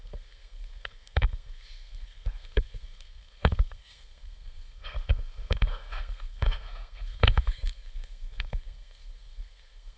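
Footsteps tramping through moss and forest undergrowth, with brush rustling against clothing and several sharp cracks of twigs and branches, over a steady low rumble.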